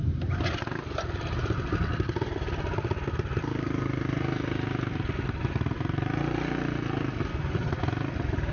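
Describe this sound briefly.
Small engine running and revving across several cut-together shots, with voices over it.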